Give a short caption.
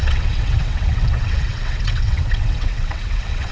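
Rowing shell under way: a steady, uneven rumble of wind on the boat-mounted microphone over the wash of water along the hull, with occasional light knocks from the oars working in their oarlocks.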